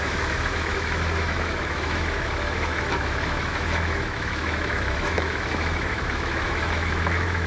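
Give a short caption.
Four-wheel-drive ute's engine running steadily at low revs as it crawls over a rocky track, a constant low rumble.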